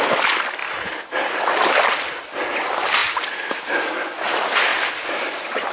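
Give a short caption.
Wading through a reedy marsh.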